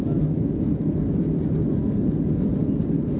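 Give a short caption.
Steady cabin noise of a Boeing 737-800 climbing out after takeoff: its CFM56-7B engines at climb power and the rush of air past the fuselage, heard from inside the cabin, an even low rumble that does not change.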